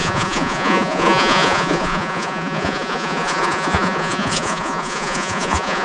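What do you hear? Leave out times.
Scattered light scrapes and taps from a pink snapper being handled on a plastic cutting board, over a steady hiss of wind on the microphone.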